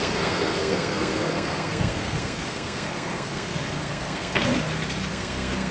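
Wind and light drizzle: a steady hiss, with a few brief louder gusts or rustles.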